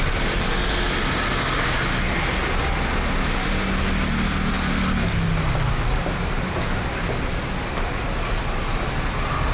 Walking on the road, Follow the footsteps, Traffic Sound, Various shops voices